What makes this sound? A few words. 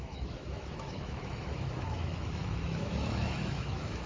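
vehicle engine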